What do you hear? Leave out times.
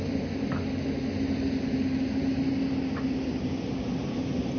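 Hyundai crawler excavator's diesel engine running steadily under working load, a constant drone with a strong steady hum, while the bucket digs into the hillside; a few faint knocks stand out here and there.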